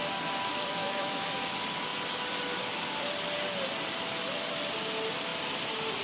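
Floodwater rushing over a concrete weir spillway: a steady, loud wash of white water. A faint tune of thin held tones sits over it.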